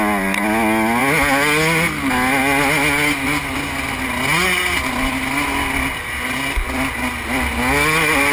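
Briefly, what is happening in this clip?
Suzuki RM125 two-stroke motocross engine, heard from the rider's helmet, revving up and falling back again and again as the bike accelerates, shifts and slows around a dirt track. Wind noise runs under it, with a few short knocks.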